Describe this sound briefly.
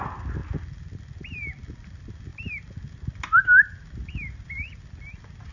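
Peachick (baby peafowl) peeping.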